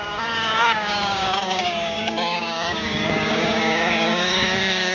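Several small 85cc-class flat-track racing motorcycles running through a turn. Their engines rev up and ease off, with one sharp rise in pitch about a second in.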